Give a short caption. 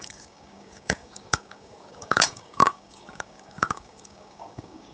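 Hard baked clay being bitten and chewed.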